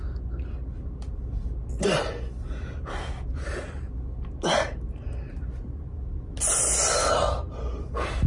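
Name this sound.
breathing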